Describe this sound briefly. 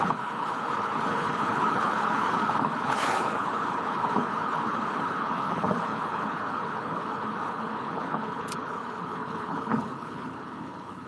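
BMW E92 335i's turbocharged N55 straight-six, with a BMS downpipe, JB4 stage II tune and AE quad exhaust, at full throttle through the gears.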